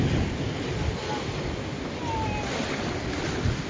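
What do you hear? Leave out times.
Ocean waves surging and washing up through a rocky shoreline, a steady rushing wash, with wind buffeting the microphone.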